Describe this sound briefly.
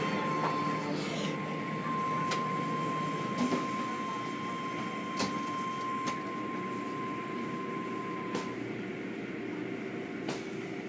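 Automatic tunnel car wash running: a steady mechanical rush of motors and water spray as the cloth curtains sweep over a car, with a few sharp knocks.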